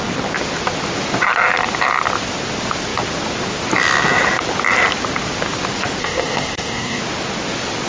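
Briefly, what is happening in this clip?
Hands fitting a ribbon cable and plastic plugs to a projector's circuit board: scattered sharp clicks and short rustles over a steady hiss.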